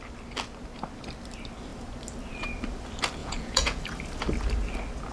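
Close chewing and mouth sounds of someone eating a spoonful of rice soaked in vegetable soup, with a few sharp clicks of a metal spoon against a ceramic plate a little past the middle.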